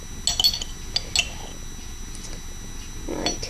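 A few light metallic clicks and clinks, a pair close together about half a second in and two more shortly after, as an RC car motor is handled and fitted against its metal motor mount.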